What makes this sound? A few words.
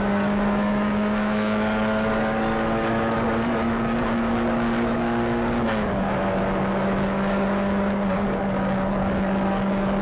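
car engine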